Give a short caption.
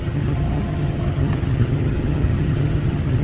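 Steady cabin noise inside a Boeing 787-8 Dreamliner descending on approach to land: a deep, even rumble of the engines and rushing air.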